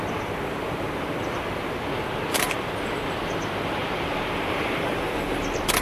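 Distant train running steadily across a bridge, heard as a faint rumble under outdoor hiss, with two short sharp noises about two and five and a half seconds in.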